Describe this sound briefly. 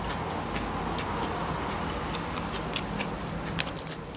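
Close mouth sounds of a person eating: chewing.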